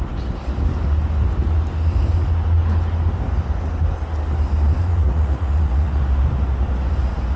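Wind buffeting the microphone, a steady low rumble with no distinct events standing out.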